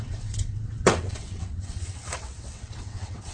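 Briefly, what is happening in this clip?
Cardboard shipping box being torn open by hand: tape ripping, flaps pulled back and cardboard scraping and rustling, with a few sharp rips spread through.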